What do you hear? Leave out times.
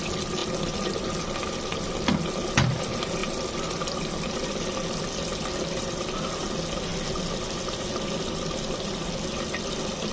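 Prawn and taro curry bubbling in an aluminium pot as the masala is cooked down with a little added water, over a steady hum.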